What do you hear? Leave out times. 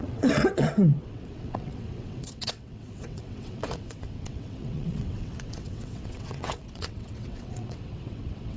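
Handling noises in a small room: scattered clicks and rustling and crinkling of packaging.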